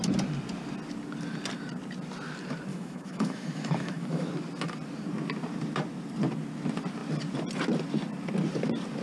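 Scattered clicks and knocks of hand tools and hands working at a scrapped appliance to get its power cord off, over a steady low hum.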